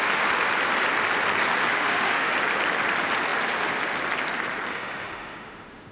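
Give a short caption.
Large audience applauding.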